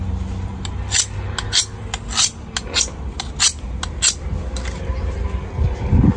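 A steel knife blade being stroked against another blade to sharpen it: six quick, sharp scraping strokes of metal on metal, about one every half second, then a dull low thump near the end.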